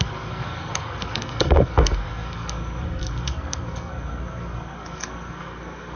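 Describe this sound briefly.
Paper and scissors being handled at a table: scattered small clicks and rustles.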